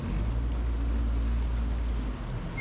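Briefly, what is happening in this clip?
Churning tailwater rushing around a drifting boat below a hydroelectric dam. Under it runs a low, steady drone whose pitch shifts a few times.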